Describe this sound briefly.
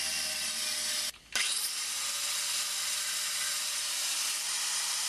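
Angle grinder grinding a small steel knife part clamped in a bench vise: a loud steady grind with a high whine.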